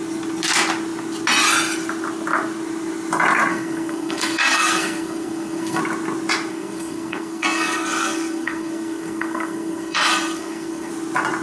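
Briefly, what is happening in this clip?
Kitchen cooking sounds over a steady low hum.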